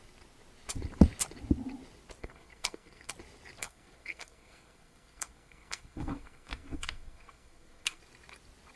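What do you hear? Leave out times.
Close-miked chewing of salmon nigiri sushi.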